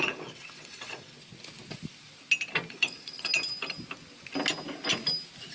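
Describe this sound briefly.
Metal coupling chains and hooks on a narrow-gauge railway carriage clanking and rattling as they are handled. There are several separate clinks and clanks.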